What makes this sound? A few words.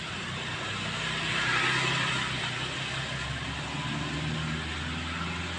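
vehicle engine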